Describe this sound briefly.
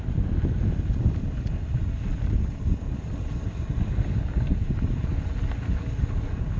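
Wind buffeting the microphone while a mountain bike rolls along a dirt trail: a steady low rumble of wind and tyre noise, with a few faint clicks and rattles from the bike.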